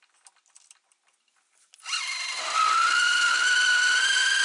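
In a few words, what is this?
power tool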